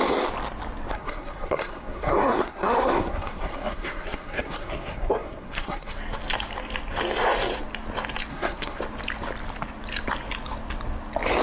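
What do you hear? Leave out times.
Close-up eating sounds: wet slurping of pork slices from spicy broth.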